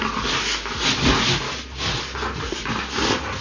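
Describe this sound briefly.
A dog close to the microphone, making a string of short, irregular breathy sounds.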